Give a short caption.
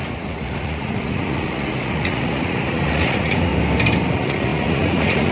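Inside a moving Transjakarta bus.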